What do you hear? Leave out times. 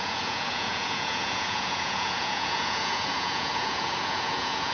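Delta CRJ-900's twin rear-mounted turbofan engines running at taxi power: a steady jet whine over a rushing roar, its pitch shifting a few times as the jet taxis past and turns.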